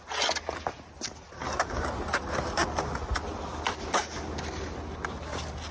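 Skateboard wheels rolling over rough concrete with a steady rumble, broken by several sharp clacks, the loudest about four seconds in.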